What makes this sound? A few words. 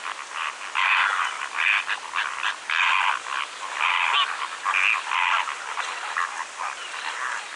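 flamingo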